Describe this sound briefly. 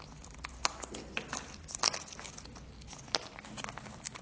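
An Amazon parrot crunching and biting a piece of pretzel with its beak.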